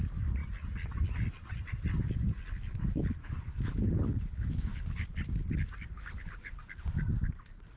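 Several ducks quacking repeatedly in short calls over a loud, uneven low rumble that eases near the end.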